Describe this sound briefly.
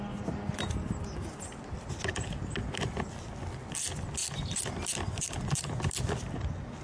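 Hand socket ratchet clicking in short runs as the two nuts holding a chainsaw's carburettor cover are turned out.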